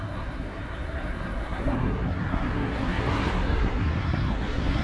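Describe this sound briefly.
A car driving along a road.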